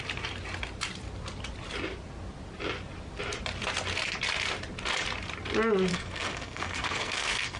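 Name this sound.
plastic wrapper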